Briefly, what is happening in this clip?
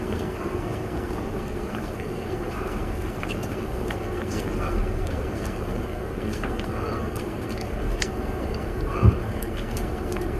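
Several cats licking paste from a squeeze-tube cat treat held out by hand: faint, scattered wet licking and smacking clicks over a low steady hum.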